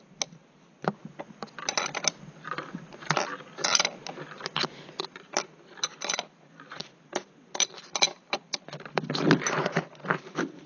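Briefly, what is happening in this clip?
Ratcheting wrench clicking in short irregular runs as a nut is tightened on tree-cabling hardware, with scrapes and knocks of metal fittings.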